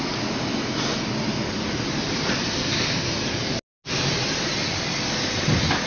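Aerosol can of lubricant spraying onto a car's door hinges and latch in a steady hiss. The sound cuts out briefly just before four seconds in, then the hiss resumes.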